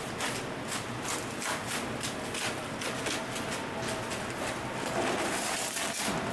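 Irregular crisp clicks and crackles, a few a second, growing into a denser crackling run about four and a half to five and a half seconds in: crunchy oranda gangjeong (puffed grain bound with syrup) being handled and worked at the stall.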